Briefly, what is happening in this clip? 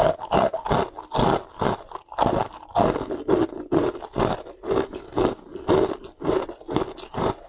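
Someone biting and chewing hard frozen ice balls.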